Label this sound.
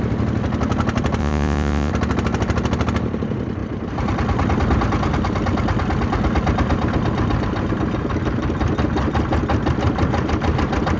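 boat engine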